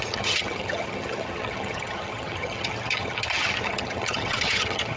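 Ramrod being worked in the bore of a .54 calibre Kibler Woodsrunner flintlock rifle while reloading: two scraping strokes near the start, then light metallic clicks and taps. A steady creek babble runs underneath.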